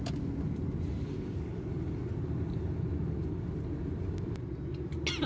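Steady low rumble of road and engine noise inside a moving car's cabin. A brief higher, falling sound comes near the end.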